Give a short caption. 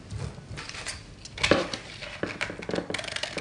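Scissors cutting through a dry sheet of nori seaweed: a crisp crackling tear with each cut, coming in spells with a few sharp clicks.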